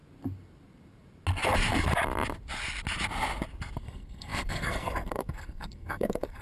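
Onboard sound of a Losi Mini 8ight electric RC buggy. After near silence, a sudden loud clatter of knocks and scrapes comes about one and a half seconds in as the car sets off from the bench onto the lawn. Irregular rattling and rustling follow as it drives over the grass.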